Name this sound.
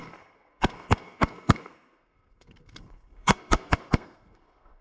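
pistol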